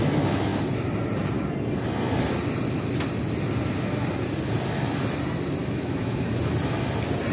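Juki MF-7923D cylinder-bed coverstitch machine running steadily as it stitches a bottom hem on knit fabric.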